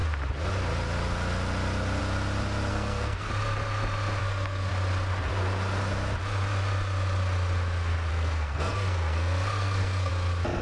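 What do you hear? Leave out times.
Ferrari 512 BB's 4.9-litre flat-twelve engine at full throttle, climbing in pitch as it revs hard.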